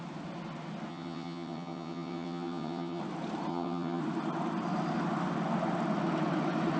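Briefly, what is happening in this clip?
Ride-on miniature railway locomotive running toward the listener.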